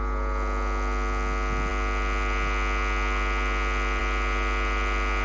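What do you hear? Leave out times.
WDP4D diesel locomotive's engine running with a steady drone of many held tones as it hauls the train in. The sound drops out for an instant a few times.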